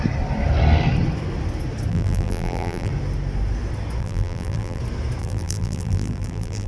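Street traffic: a steady low rumble of passing cars and buses, a little louder about a second in.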